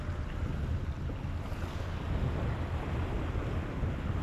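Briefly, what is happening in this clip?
Sea waves washing over a rocky shore, with wind buffeting the microphone as a steady low rumble.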